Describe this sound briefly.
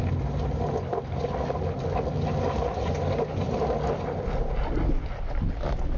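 A 2020 Toyota 4Runner TRD Pro's 4.0-litre V6 running as it drives a rocky gravel off-road track.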